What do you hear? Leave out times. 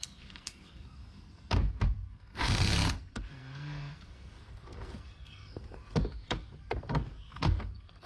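Bosch cordless drill/driver driving a fastener through a long socket extension.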